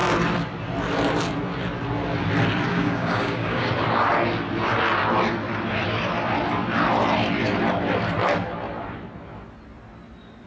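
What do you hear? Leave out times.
Jet noise from a Blue Angels F/A-18 twin-engine jet flying over.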